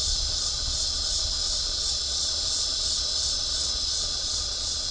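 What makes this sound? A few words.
cicada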